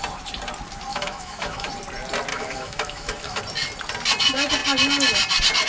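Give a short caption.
Rapid, rasping scraping strokes in four bursts.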